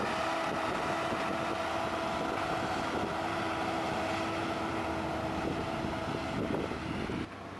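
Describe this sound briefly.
Case 450CT compact track loader's diesel engine running steadily under load as the machine drives back and forth, its pitch wavering slightly.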